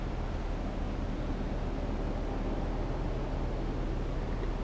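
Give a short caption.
Steady low hum inside a parked SUV's cabin.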